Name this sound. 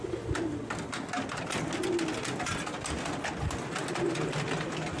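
prayer wheel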